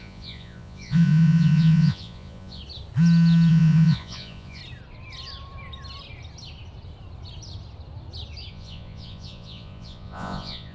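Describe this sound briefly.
Smartphone alarm going off as a low buzz.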